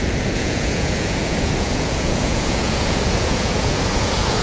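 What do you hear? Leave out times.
Fast floodwater of a river in spate rushing and churning over a weir, a steady, loud rushing noise.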